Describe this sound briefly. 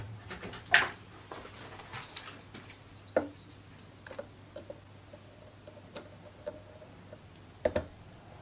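Small metal parts and a hand tool being handled on a workbench: irregular light clicks, taps and scrapes.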